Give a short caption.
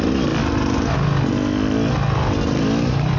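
Fantic XE 300 two-stroke enduro motorcycle engine being ridden hard, the revs rising and falling again and again.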